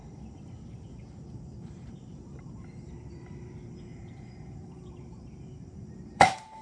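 Air rifle firing once, a sharp crack about six seconds in followed by a brief ringing tone, over a steady outdoor background hum.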